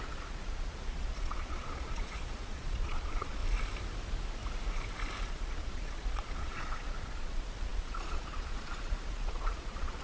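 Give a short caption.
Canoe paddle strokes in calm lake water.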